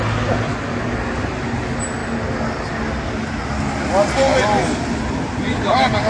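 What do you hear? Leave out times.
Steady low rumble of road traffic.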